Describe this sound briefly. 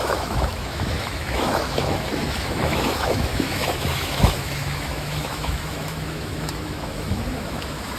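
Floodwater splashing and sloshing as someone wades through a flooded street, the water surging irregularly with the steps.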